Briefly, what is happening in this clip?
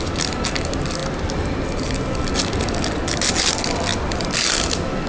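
Crinkling and tearing of a trading-card pack wrapper being opened by hand.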